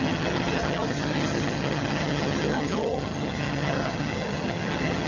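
Freight train of trailers on flatcars rolling past close by: steady wheel-and-rail noise of the passing cars.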